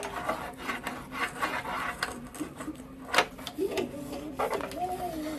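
Scratchy rubbing and scraping on the Y-axis V-rail and rollers of a Creality Ender-3 S1 3D printer as debris and swarf are cleaned off, in a run of short irregular strokes.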